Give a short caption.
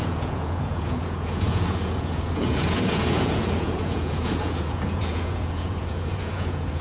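Demolition-site machinery: a steady low diesel drone of heavy plant running.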